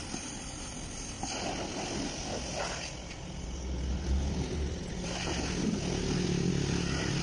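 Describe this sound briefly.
Pressure washer running, its water jet spraying a steady hiss onto removed engine parts: the cylinder block, oil pan and intake manifold.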